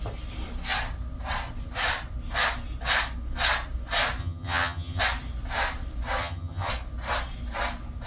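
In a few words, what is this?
dog brush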